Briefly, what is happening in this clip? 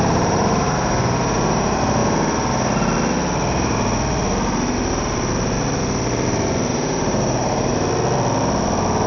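Steady background rumble, even and unbroken, with a thin high whine running through it.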